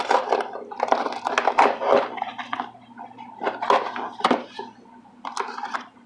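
Cardboard shipping box handled and opened by hand: flaps bending and cardboard scraping and crinkling in irregular bursts, with a couple of sharp knocks about one and a half and three and a half seconds in.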